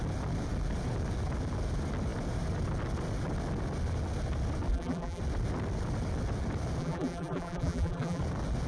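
Loud, steady wind buffeting the microphone through an open vehicle window while driving, heaviest in a deep rumble.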